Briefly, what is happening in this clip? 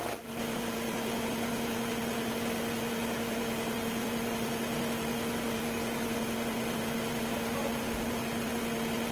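Electric stand mixer running, its wire whisk beating egg whites to a meringue in a stainless steel bowl: a steady motor hum.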